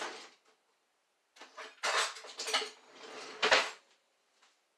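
Metal kitchen utensils clattering and knocking in irregular bursts as a can opener is grabbed and handled, with one sharp, loudest knock just before four seconds in.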